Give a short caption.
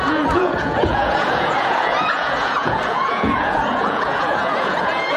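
Studio audience laughing, a sustained wave of crowd laughter that holds steady throughout.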